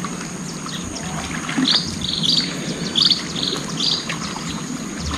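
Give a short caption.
A bird calling.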